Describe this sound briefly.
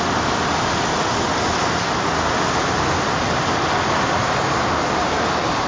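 Steady road traffic noise, an even hum of passing vehicles.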